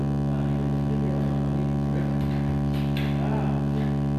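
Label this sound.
machine hum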